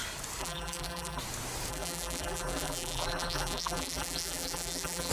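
Wood campfire crackling with a few sharp pops under a pot of rice on the boil, its hiss and sizzle growing steadily louder. About two and a half seconds in, a bird sings a quick run of rising chirps in the background.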